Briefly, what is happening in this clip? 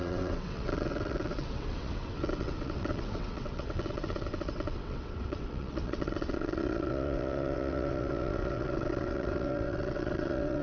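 Kawasaki Ninja RR sport bike's engine heard from the rider's seat on the move, its note climbing slowly in pitch between several brief breaks, as the throttle is worked through the gears. There is a steady rush of wind and road noise underneath.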